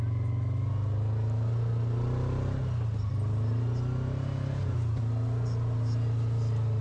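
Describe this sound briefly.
Vehicle engine running steadily while riding, the revs rising and easing a few times.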